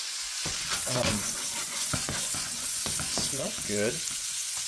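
Steak frying in melted butter in a frying pan: a steady sizzle, with a few light knocks about a second or two in. Short vocal sounds rise over it about a second in and again near the fourth second.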